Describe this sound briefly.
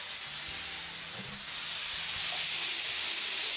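Aluminium pressure cooker whistling.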